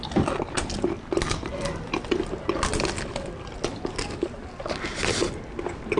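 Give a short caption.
Two people chewing and biting into crispy fried food, deep-fried pork belly with crackling skin and fried chicken fillet, with many sharp, irregular crunches.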